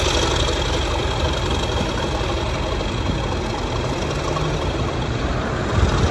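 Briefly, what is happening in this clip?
Class 37 diesel locomotive's English Electric V12 engine working as the train pulls away, its sound fading steadily as it draws into the distance.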